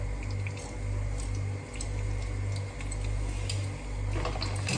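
Chicken karaage frying gently in oil in a pan on low heat, with scattered small pops and crackles over a steady low hum.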